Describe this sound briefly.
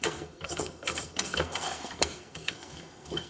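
A wooden spoon stirs and scrapes sugar-coated almonds and hazelnuts around a stainless steel saucepan, making an irregular run of scrapes and clicks as the nuts knock against the pan. The sugar coating has crystallized into a sandy crust and is being heated to melt again.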